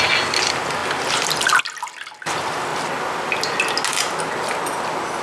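Chicken soup boiling in an iron pot: faint bubbling and dripping, with a few small ticks and a brief dead-silent break about one and a half seconds in.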